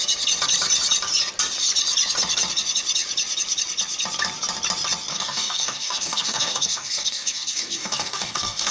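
A spoon stirring and scraping round a stainless steel saucepan in quick, irregular strokes, while a butter-and-flour roux sizzles as milk is worked into it for a white sauce, which is cooking fast and thickening.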